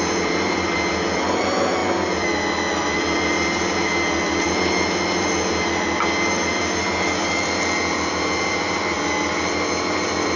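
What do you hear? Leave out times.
Ankarsrum stand mixer switched on after a few faint clicks.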